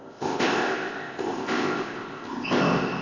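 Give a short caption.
Squash rally: the ball is struck by the rackets and smacks off the court walls about a dozen times, each hit echoing in the enclosed court.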